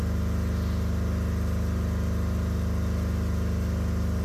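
A steady low hum, unchanging in pitch and loudness.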